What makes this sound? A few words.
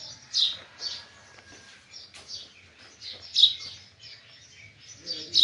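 bird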